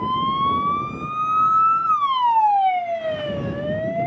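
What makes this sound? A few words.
fire engine siren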